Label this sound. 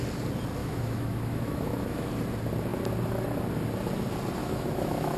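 boat engine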